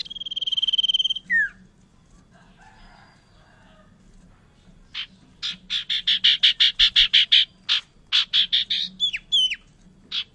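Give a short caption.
Common iora (sirtu) singing vigorously.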